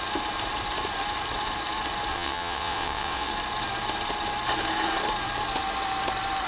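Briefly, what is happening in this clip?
Small Lego electric motor and its gearing running steadily, with a whine that sinks slowly in pitch.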